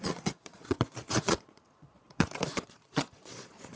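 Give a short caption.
Packing tape on a cardboard shipping box being slit with a blade and torn open, in irregular bursts of scratching, tearing and scraping. The cardboard flaps rustle and scrape as they are handled.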